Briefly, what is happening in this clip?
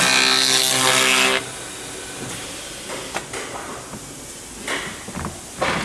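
Woodworking machine's spindle motor running with a steady hum while a rotary cutter bores into a wooden cable-drum flange.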